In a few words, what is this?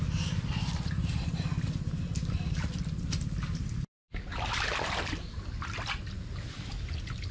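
water splashing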